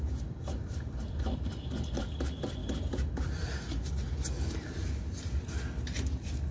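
Hands turning a black Sumo Spring bump stop onto its mounting bolt: a run of small scrapes, rubs and clicks over a steady low rumble.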